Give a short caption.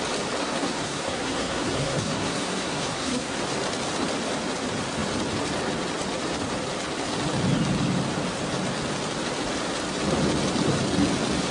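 Steady rain falling during a thunderstorm.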